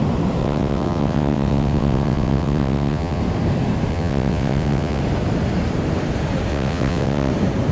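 Steady rush of sea water surging and washing over rocks and seaweed in a shallow tidal channel.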